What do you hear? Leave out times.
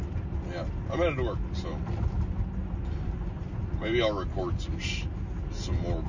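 Steady low road and engine rumble heard inside the cabin of a moving SUV, with a few short, faint bits of voice and light clicks over it.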